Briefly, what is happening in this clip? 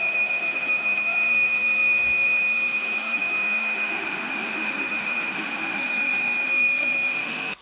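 Cello Grind Master 500 W mixer grinder blending a banana shake in its 1-litre wet jar.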